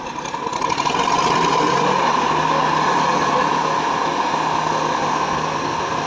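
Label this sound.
tractor engine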